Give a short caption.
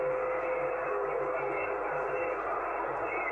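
Radio receiver audio from a Yaesu FT-450 transceiver on the 27 MHz CB band in sideband mode.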